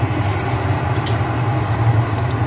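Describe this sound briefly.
Carrier gas furnace running with its burners lit and its ECM draft inducer motor pulling hard: a steady low hum with a few light ticks. It runs with the burner cover off, which the technician takes as a sign of a combustion-air intake problem.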